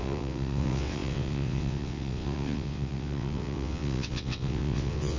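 Steady low rumble of outdoor street noise, with a few sharp clicks about four seconds in and again near the end.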